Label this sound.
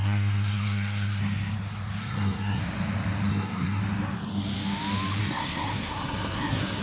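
aircraft engine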